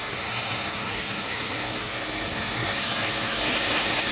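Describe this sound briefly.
Fiber laser cutting machine cutting thick steel plate: a steady hiss from the cutting head and its gas jet, with sparks spraying through the kerf.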